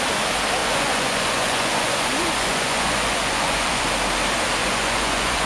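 Waterfall and river rapids rushing over the mill weirs, a steady even noise of falling water.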